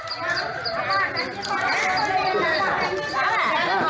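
Several people talking at once in the open, indistinct, their voices louder in the second half.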